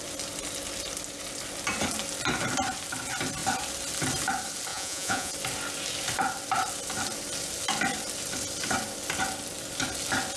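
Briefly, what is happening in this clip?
Boiled potato pieces frying in hot oil and ghee in a wok, with a steady sizzle.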